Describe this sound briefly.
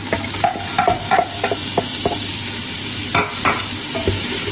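Chopped carrots, onion, celery and garlic sizzling in hot oil in a large pot, with a spoon stirring and scraping against the pot.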